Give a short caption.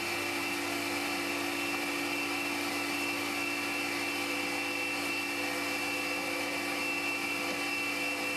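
A motor-driven machine starts up suddenly and runs steadily, an even hum with a higher whine over it.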